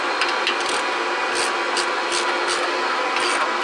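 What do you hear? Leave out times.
Hand ratchet running the third member's mounting nuts down onto the axle-housing studs, snugging them but not yet fully tightening.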